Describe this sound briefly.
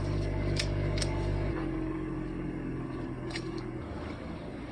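Toyota RAV4 engine idling steadily, with a couple of sharp clicks.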